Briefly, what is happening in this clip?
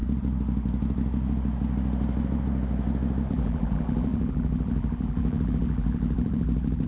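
Off-road vehicle engine running at a steady, unchanging speed, with a constant fine rattle over it.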